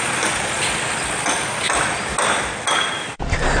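Wooden protective boards knocking as they are taken down from a shop doorway after the flood: about five sharp knocks and taps spread over three seconds, over a faint steady high tone.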